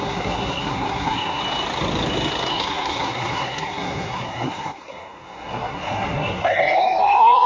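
An emergency vehicle siren winds upward in pitch for about a second and a half near the end and is the loudest sound; it cuts off suddenly. Before that comes steady street noise with a faint beep repeating.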